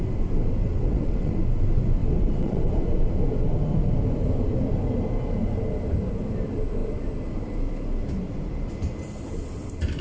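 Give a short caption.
BKM 321 trolleybus rumbling and rattling over the road from inside by its doors, easing off as it slows.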